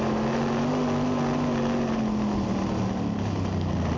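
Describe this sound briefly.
Late model race car's V8 engine, heard inside the cockpit at racing speed.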